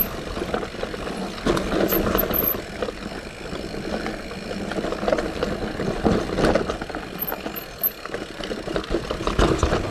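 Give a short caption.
Santa Cruz Heckler electric mountain bike running down a forest singletrack: knobbly tyres rolling over dirt and roots, with the bike knocking and rattling over bumps in uneven surges.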